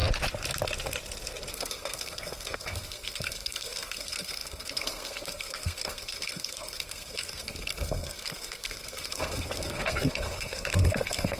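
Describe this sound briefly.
Underwater sound at a shallow dive site: a constant crackle of sharp clicks, snapping shrimp.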